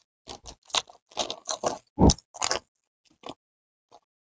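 Shiny trading-card pack wrapper crinkling and tearing open by hand, a quick run of short crackles.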